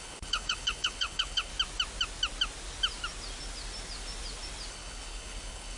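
Male Eurasian sparrowhawk calling: a fast, even series of about a dozen sharp 'kek' notes, roughly five a second over two seconds. Two more notes follow, then a few fainter, higher notes that trail off.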